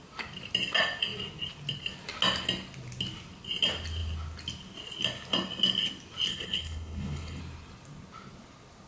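Metal fork scraping and clinking against a plate while twirling spaghetti, a quick string of sharp clicks and scrapes with a slight ring. It dies down about three quarters of the way through, with a few more clicks near the end.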